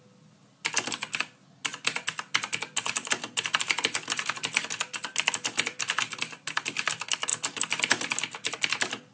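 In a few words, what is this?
keyboard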